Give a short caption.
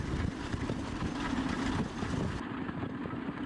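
A car driving at speed alongside a moving train: a steady rush of road and engine noise heard from inside the car, with no clear rhythm.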